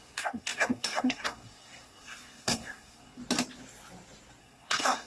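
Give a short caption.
Kitchen knife chopping on a cutting board.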